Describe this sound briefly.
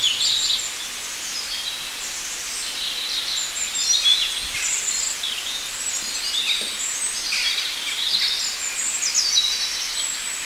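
Several small birds chirping and twittering in short, overlapping calls, over a faint background hiss.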